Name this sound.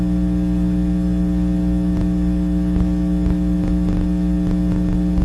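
electrical hum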